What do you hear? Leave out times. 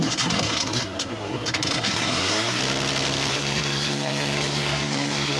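Curtiss P-40 fighter's liquid-cooled V-12 aircraft engine running.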